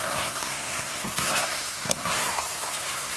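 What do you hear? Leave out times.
Pieces of battered peacock bass and peppers sizzling in sweet and sour sauce in a frying pan, with a metal spoon stirring and scraping against the pan in frequent short clicks.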